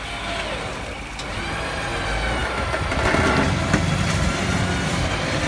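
Vehicle engines running during a winch recovery, with a 9,500 lb Mongrel Off Road electric winch hauling a stuck ute out of a sandy creek line. The sound grows louder from about two seconds in, with a faint whine that shifts in pitch.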